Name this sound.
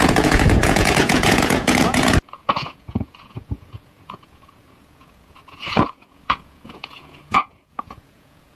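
balloons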